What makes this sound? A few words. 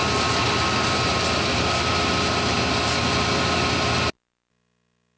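machinery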